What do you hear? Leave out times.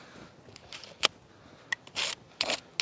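A Mora knife cutting open plastic packaging: a string of irregular sharp clicks, snips and rustles.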